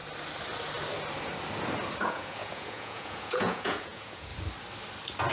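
A spoon clinking and scraping against cookware: one clink about two seconds in, then two short clusters of sharp clinks, over a faint steady sizzle from stir-fried greens in a wok.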